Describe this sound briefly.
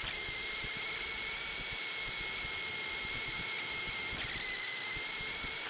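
Onboard sound of an RC off-road buggy driving, dominated by a high-pitched whine from its motor and drivetrain.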